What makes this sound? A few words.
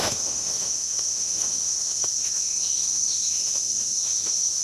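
insects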